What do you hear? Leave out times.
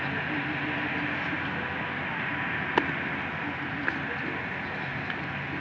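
Baseball smacking into a leather glove during a game of catch.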